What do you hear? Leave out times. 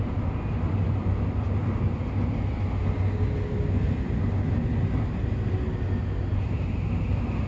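Toei 5500 series subway train heard from inside the car, running at a steady speed: a continuous rumble of wheels on rail with a steady low hum.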